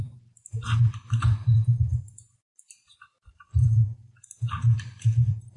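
Computer keyboard and mouse clicks with low knocks, in several short bursts of quick taps.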